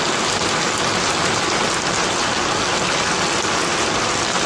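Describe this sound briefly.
Chilli soya chunks in a thick sauce sizzling steadily in a frying pan on a gas hob, with faint scattered crackles.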